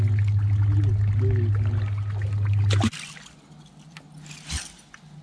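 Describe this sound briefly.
Electric trolling motor of a bass boat humming steadily, with water trickling.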